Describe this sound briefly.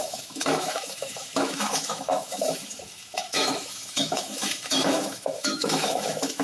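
Metal spatula scraping and clanking against the sides of a stainless steel pot as chopped vegetables are stirred and sautéed in oil.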